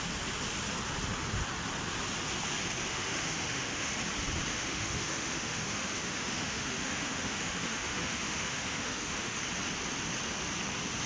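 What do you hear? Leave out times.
Steady rushing of a fast-flowing river current, an even wash of water noise with no let-up.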